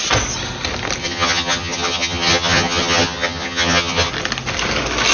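Onion frying in a stainless steel pot: a crackling sizzle full of small pops and clicks, with a sharp knock about half a second in. Near the end it grows briefly louder as dry soya mince is tipped in from a bag.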